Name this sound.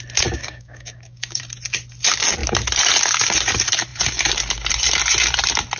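foil wrapper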